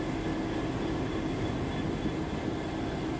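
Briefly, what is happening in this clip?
Class 66 diesel locomotive's two-stroke V12 EMD engine running steadily as it pulls a freight train slowly past, a continuous drone with a steady hum. Several short hisses cut through.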